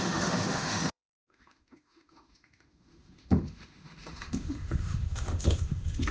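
Bath tap running, filling the tub, then stopping abruptly about a second in. After a couple of seconds of near silence, water splashing and sloshing with irregular knocks.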